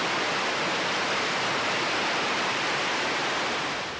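Loud, steady roar of high-pressure steam venting from a cogeneration power plant, sounding like a jet engine, fading out near the end. The venting was set off by some sort of vacuum issue inside the plant that put it into a protective mode.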